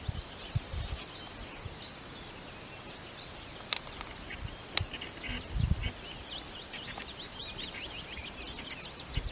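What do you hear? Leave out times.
Many birds singing together in a dense chorus.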